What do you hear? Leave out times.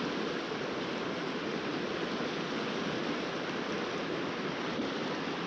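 Shallow creek rapids rushing steadily over rocks, the fast water running high.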